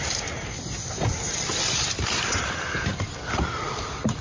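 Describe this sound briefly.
Hikers' footsteps scuffing and knocking irregularly on a steep mountain trail, over a faint rustling hiss.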